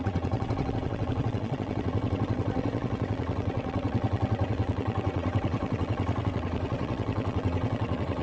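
A fishing boat's small engine running steadily after being pull-started, with an even, rapid putter. It has been hard to start, which the fishermen put down to moisture in the fuel tank.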